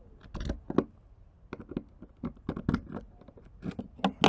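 Caravan fresh-water filler cap and its plastic flap being handled with a key: a series of small clicks and scrapes, with the loudest few clicks near the end.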